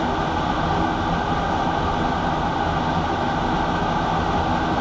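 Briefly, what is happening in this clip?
TIG welding arc on stainless steel sheet.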